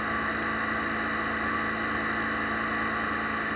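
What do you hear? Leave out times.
Motorcycle engine running at a steady speed while riding on a wet road.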